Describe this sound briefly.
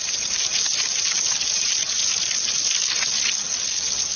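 Rain falling steadily: an even, dense hiss with the fine patter of individual drops.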